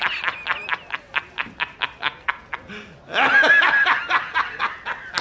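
A man laughing hysterically: a fast string of 'ha' bursts, about five a second, broken about halfway by a long high-pitched wheezing cry, then more rapid 'ha's.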